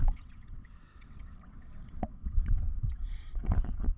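Sea water lapping and splashing close around a camera held at the surface, with irregular knocks and low bumps against it: a sharp one just after the start and several more in the second half.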